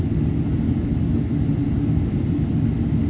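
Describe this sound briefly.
Boeing 777-300ER cabin noise while taxiing: its GE90 engines running at low thrust, a steady low rumble with no spool-up.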